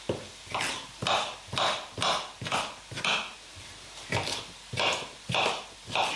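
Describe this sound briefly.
Kitchen knife chopping bell peppers on a chopping board.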